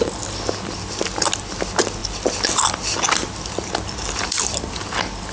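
A person chewing a sushi roll close to a microphone: irregular crunches and mouth clicks, the sharpest a little over four seconds in.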